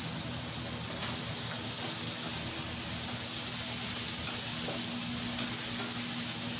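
Chicken pieces frying in hot oil in a frying pan, with a steady sizzle and the light scrapes of a wooden spatula stirring them.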